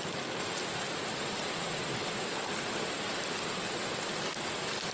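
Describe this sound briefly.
A paper mailer and plastic bag being opened by hand: scattered sharp clicks and crinkles.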